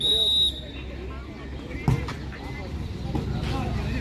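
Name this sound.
whistle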